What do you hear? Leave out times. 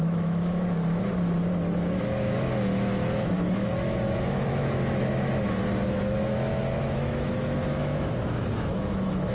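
Dirt-track modified race car's V8 engine at racing speed, heard from inside the cockpit.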